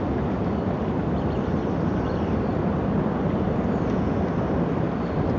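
Steady outdoor background noise, an even low rumble and hiss like distant traffic or wind, with faint high chirps and a brief low tone near the end.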